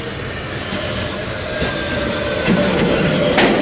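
New York City Subway R160A-2 train pulling into the station, growing louder as it draws alongside. A faint whine falls in pitch as it slows, and in the second half the wheels clack sharply over rail joints.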